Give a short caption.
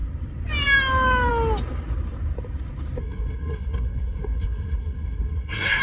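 A tabby cat meowing.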